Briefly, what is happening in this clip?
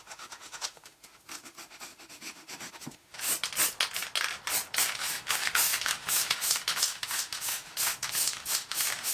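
Masking tape rustling, crinkling and tearing as it is pressed and smoothed onto a pistol grip, in scattered short scrapes.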